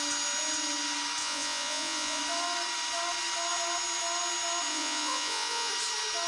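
Revlon One Step brush dryer running steadily: an even, loud blowing hiss with a faint motor whine. On its higher heat setting it blows air only out of the top of the brush head, which the owner suspects may be a fault.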